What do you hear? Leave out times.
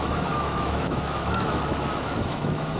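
Side-by-side UTV engine running steadily under way on a rough trail, heard from inside the open cab. A whine over the engine note rises and falls with speed, and the chassis keeps knocking and rattling over the bumps.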